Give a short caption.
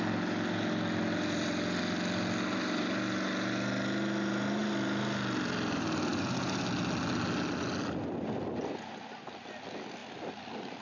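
Multi-engine modified pulling tractor at full throttle hauling the sled.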